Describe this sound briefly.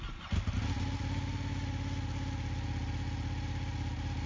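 Ducati Panigale 899's Superquadro 90-degree V-twin being started.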